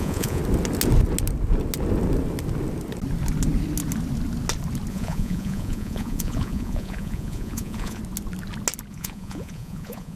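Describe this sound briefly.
Small waves lapping against a rocky lakeshore, a steady low wash with scattered sharp clicks and pops.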